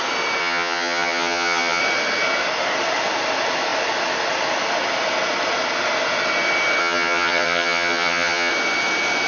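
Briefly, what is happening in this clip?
Handheld hot-air blower running steadily: an even rush of air with a thin, steady whine over it.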